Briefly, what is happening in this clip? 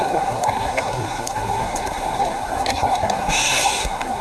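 Scuba diver's breathing heard underwater.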